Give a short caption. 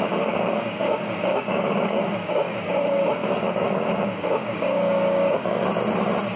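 Honda IndyCar's 2.2-litre twin-turbo V6 running during a warm-up, revved in frequent short blips so that the engine note keeps rising and falling.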